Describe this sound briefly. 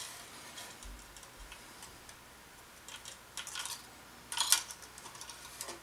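Irregular clicks, taps and light clatter of plastic monitor housing parts and small hardware being handled and fitted back together on a bench.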